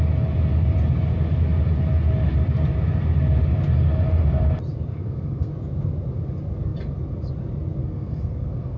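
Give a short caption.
Running noise inside an Avanti West Coast Class 390 Pendolino electric train at speed: a steady low rumble.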